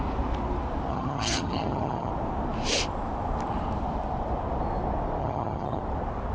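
Steady low background rumble, with two short breathy hisses about a second and a half apart, the second louder.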